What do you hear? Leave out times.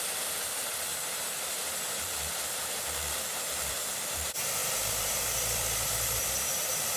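Homemade jet kart engine with an afterburner running flat out: a loud, continuous rush of jet noise with a high, steady turbine whine.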